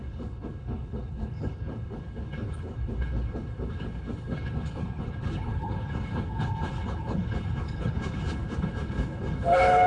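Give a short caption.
A steam locomotive and its train draw closer, with a rumble that builds slowly.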